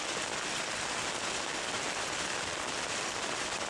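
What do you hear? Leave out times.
Heavy typhoon rain pouring down steadily: a dense, even hiss of drops hitting wet ground and standing water.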